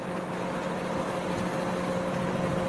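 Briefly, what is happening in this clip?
Kubota crawler combine harvester running steadily while it cuts and threshes rice: an even engine drone with a constant whine over it.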